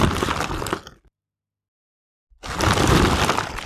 Sound effects > Natural elements and explosions
sounds of rock, brick, stone or debris impact falling sounds. inspired by fate stay night heavens feel lost butterfly berserker vs saber alter and lion king 1/2 movie when timon destroyed the tunnels to make a sky light.
avalanche, break, breaking, brick, bricks, crush, debris, dirt, drop, earth, elemental, fall, falling, gravel, hit, impact, movement, pebbles, rock, rocks, rubble, stone, stones